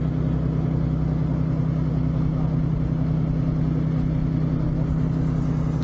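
An engine running at a steady speed, giving a low, even drone. A brief rising chirp sounds near the end.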